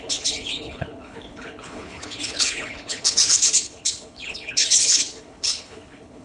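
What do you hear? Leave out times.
Cockatiels chirping and squawking in short calls, mixed with the pecking and crunching of a cockatiel eating pellets from a plastic feeder.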